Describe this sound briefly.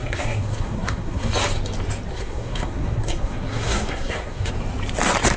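Close-miked eating: wet, squishy bites and chewing into sticky, sauce-braised meat on the bone, with lip smacks.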